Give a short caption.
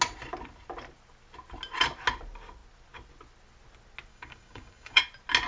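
Metal tools and parts being handled against a bare aluminium motorcycle crankcase: scattered sharp clinks, taps and knocks, coming in several short clusters, as a crankshaft installer tool is set up on the joined case halves.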